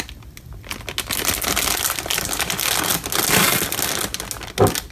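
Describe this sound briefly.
Clear plastic bags holding a plastic model kit's runners crinkling as hands lift and shift them in the cardboard box.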